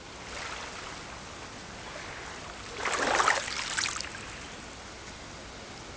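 Small waves washing up onto a sand-and-pebble lakeshore, a steady hiss with one louder wash about two and a half seconds in.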